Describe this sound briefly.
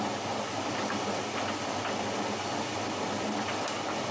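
Hoover VisionHD condenser tumble dryer (VHC 681B) running a bone-dry sensor cycle. Its motor and fan give a steady hum with a regular throb from the turning drum, and scattered light clicks come from the tumbling load.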